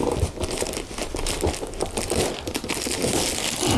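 Clear plastic shrink-wrap being peeled and pulled off a cardboard box, crinkling and tearing in an irregular run of crackles with a few sharper snaps.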